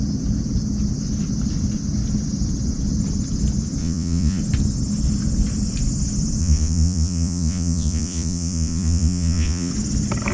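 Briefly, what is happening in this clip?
A steady, high-pitched chorus of insects, with a low steady hum underneath and faint scattered clicks as a cat crunches dry kibble.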